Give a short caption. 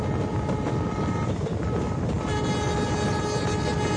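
WDP4 diesel locomotive's horn sounding in long blasts.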